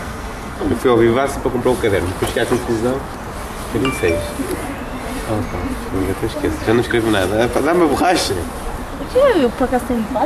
ESAD, Caldas da Rainha, Portugal - Students conversation
Recorded with a Zoom H4. In this clip you can hear the sounds of students talking at ESAD (Escola Superior de Artes e Design), at Caldas da Rainha. This school is surrounded by a lot of trees and nature. The recording took place at a balcony, in the afternoon of a cloudy day.